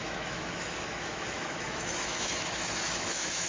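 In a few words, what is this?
skis on snow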